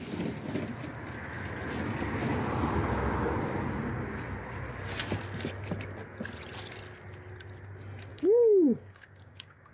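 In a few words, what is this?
water sloshing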